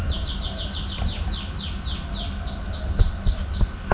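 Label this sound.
bird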